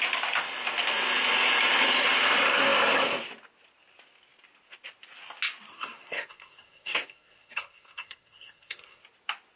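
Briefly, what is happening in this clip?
Electric-motor screw-cone log splitter boring its threaded cone into a log: wood cracking and splintering over the motor's steady hum.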